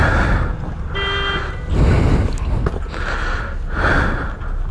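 A person breathing hard, a heavy breath roughly once a second, over a low engine rumble. A short horn toot comes about a second in, and a single sharp knock follows a little later.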